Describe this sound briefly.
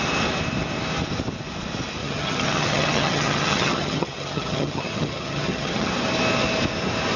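Jet airliner engines at take-off power, a steady loud roar with a few whining tones through it, during the take-off roll and climb-out.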